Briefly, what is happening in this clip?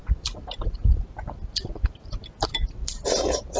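Close-miked eating of noodles: steady chewing with many small wet clicks and smacks, broken by a few louder slurps.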